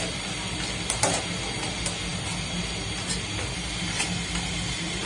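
Flower pitha (rosette fritters) frying in hot oil in a metal karahi: a faint, steady sizzle with a few scattered sharp ticks.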